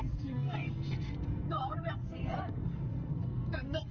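Steady low rumble of a car's engine and road noise heard inside the cabin of a moving car, starting just after the opening moment, with a person's voice over it.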